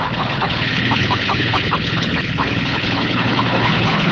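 Horror film soundtrack: a low, steady droning hum under a hiss, with short, high, squawk-like calls repeating irregularly.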